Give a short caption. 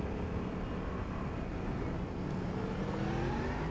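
Motorcycle engine running steadily while riding along, with wind and road noise over the microphone.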